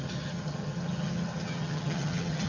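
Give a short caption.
Sliced onions sizzling as they are tipped into hot oil in a large steel kadai and stirred.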